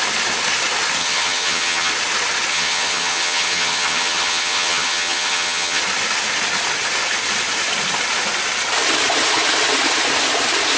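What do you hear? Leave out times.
Steady rush of a small waterfall splashing into a shallow pool.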